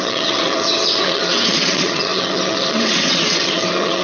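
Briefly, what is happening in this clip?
Industrial sewing machine stitching a seam in knit fabric, running with a steady hum.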